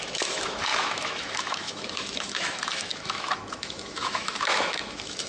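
A bundle of dry reeds crackling and creaking as a twisted fibre rope is wrapped around it and pulled tight. It goes as irregular sharp crackles and rustles, with the loudest crunches near the end.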